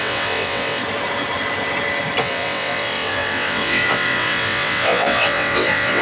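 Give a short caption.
Hand-work clicks and knocks from removing a gas water heater's solenoid valve and its wiring.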